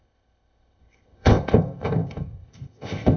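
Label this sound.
drink cans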